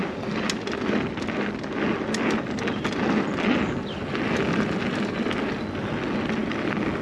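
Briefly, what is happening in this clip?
Mountain bike ridden along dry dirt singletrack: knobbly tyres rolling over the dirt in a steady crackling rush, with frequent sharp clicks and rattles from the bike over the rough ground.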